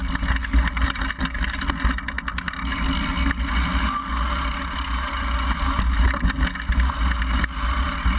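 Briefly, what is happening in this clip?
Continuous rumbling and rattling of a downhill mountain bike riding fast over a rough dirt trail, picked up by a bike-mounted action camera: wind buffeting the microphone, knobby tyre noise on dirt and the bike shaking over bumps.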